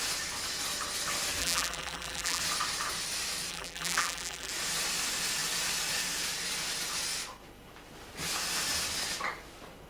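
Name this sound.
toy electric motor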